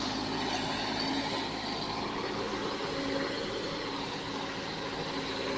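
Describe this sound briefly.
Diesel engine of a Case 770 backhoe loader running under load as it digs and loads earth, with a Sonalika tractor's engine idling alongside. The engine note holds steady and steps up and down in pitch now and then.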